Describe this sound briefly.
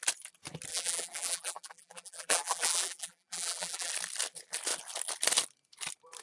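Crinkling and tearing of 1986 Fleer trading-card pack wrappers handled and ripped open by hand, in irregular bursts of crackle.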